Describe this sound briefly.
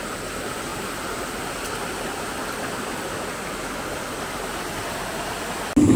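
Mountain stream running over rocks: a steady rushing of water.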